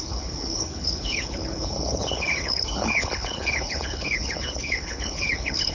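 Rural ambience: a steady high-pitched insect drone, with a bird repeating a short falling chirp about twice a second from about half a second in. The sound cuts off abruptly near the end.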